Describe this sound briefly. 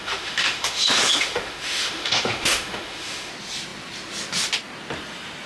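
A run of light knocks, clicks and rustles, like objects being handled and set down.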